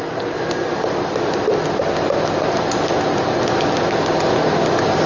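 A few light clinks and taps of utensils against a stainless steel mixing bowl, about a second in, then a spatula stirring hot cream into chocolate for a ganache, over a steady background hum.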